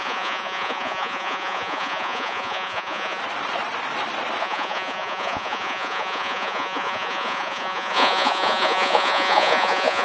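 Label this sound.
hail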